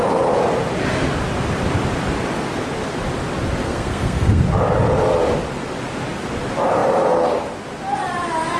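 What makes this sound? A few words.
sea lion pup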